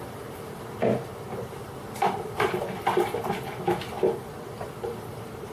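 Kitchen utensils clattering: one sharp metal knock about a second in, then a string of lighter, irregular taps and clinks, as a metal mixing bowl is handled at the saucepan and a spoon works in a jug.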